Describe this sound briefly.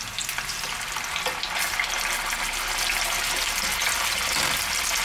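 Minced-beef roulades sizzling and crackling as they brown in hot oil in a frying pan.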